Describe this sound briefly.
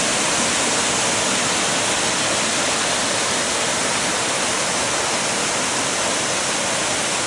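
Waterfall pouring down a rock face.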